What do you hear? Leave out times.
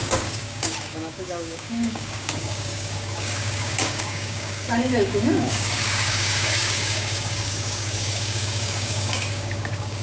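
Spatula stirring and scraping masala-coated cauliflower and potato as they fry and sizzle in a steel kadai.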